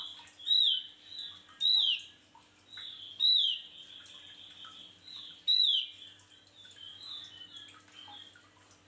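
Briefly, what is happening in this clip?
Male Javan grey-throated white-eye (opior jawa) singing in full voice.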